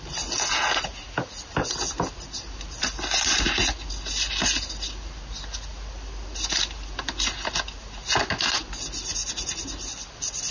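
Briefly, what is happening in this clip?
Hands handling an iPad Pro, its charging cable and its cardboard packaging: scattered faint taps, clicks and short rustles with quiet gaps between them.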